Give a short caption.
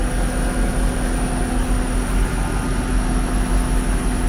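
Steady low rumble with a faint hum beside a snack vending machine.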